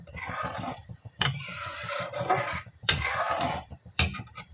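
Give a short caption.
Steel ladle scraping and stirring chutney in a metal kadhai in repeated strokes, with a few sharp knocks of the ladle against the pan.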